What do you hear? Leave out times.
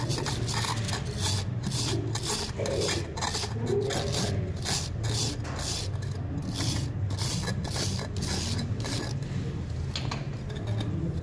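Wire brush scrubbing plaster investment off a cast aluminum piece.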